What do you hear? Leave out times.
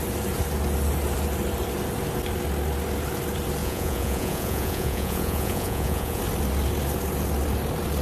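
Steady rushing spray of a hose washing down a large rooftop refrigeration rack condenser coil, over a continuous low rumble.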